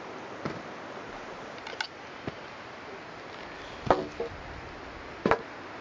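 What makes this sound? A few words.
knock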